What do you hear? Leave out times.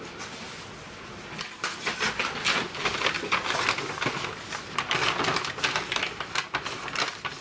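Sheets of paper and wrapping paper handled by hand, rustling and crinkling in repeated bursts, with small taps and clicks on the table.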